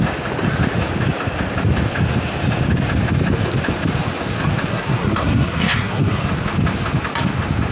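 A low, uneven rumble runs underneath, with a few short clicks and scrapes of a steel spatula against an iron tawa as it presses a chapati, the clearest about halfway through.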